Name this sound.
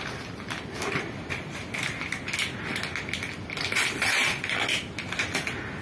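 card packet wrapper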